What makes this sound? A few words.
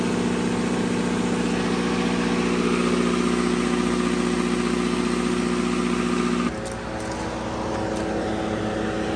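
generator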